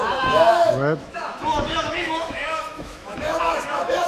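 Raised men's voices calling out, the words not clear.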